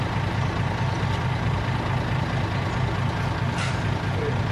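Heavy truck's diesel engine running steadily, with a brief hiss of air near the end.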